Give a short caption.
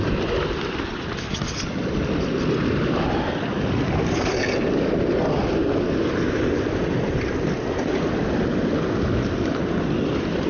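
Ocean swell washing and breaking against a sandstone rock ledge, a steady rushing mixed with wind buffeting the microphone.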